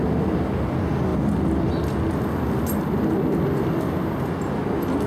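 Jet engines of a Boeing 737-700 climbing out after takeoff, heard from the ground as a steady low rumble. A few faint clicks come about two to three seconds in.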